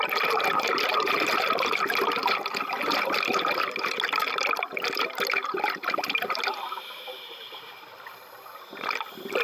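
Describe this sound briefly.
Scuba regulator exhaust bubbling from a diver's exhaled breaths: four bursts of rushing, gurgling bubbles.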